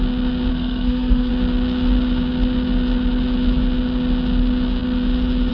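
Jet ski engine running at a steady pitch while under way, with a rough low rumble of wind on the microphone underneath.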